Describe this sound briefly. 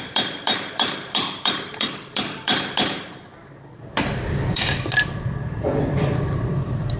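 Hammer tapping a steel chisel against a cast aluminum sculpture, knocking it out of its mould. There is a single strike.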